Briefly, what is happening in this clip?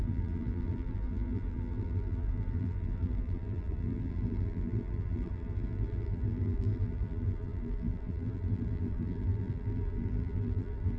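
Jet airliner cabin noise during the climb after takeoff: the Boeing 737-800's CFM56-7B turbofan engines running at climb power, heard from inside the cabin as a steady roar with a low, even hum.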